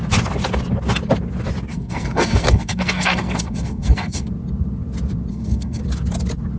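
Laptop being handled and typed on: scattered soft clicks and taps, with one sharper knock around the middle and lighter key ticks after it, over a low steady hum.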